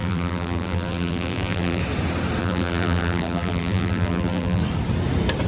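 Engine running steadily with a low drone that cuts off suddenly near the end.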